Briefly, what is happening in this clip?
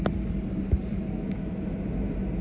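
Steady low rumble of an airliner's jet engines heard inside the passenger cabin before takeoff, with a faint steady hum in it.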